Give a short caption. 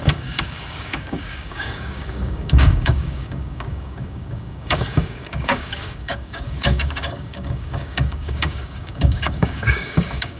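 Irregular clicks, taps and knocks from hands gripping and turning the black plastic handles of central heating isolation valves on copper pipework.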